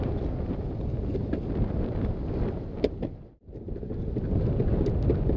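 Wind buffeting the microphone over the rumble of longboard wheels rolling on an asphalt path, with scattered short clicks. The sound dips out briefly a little past halfway and then comes back.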